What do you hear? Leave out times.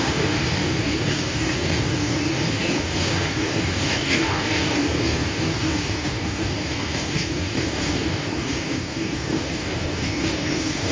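Long freight train rolling past, wagon wheels rumbling and clattering steadily over the rails.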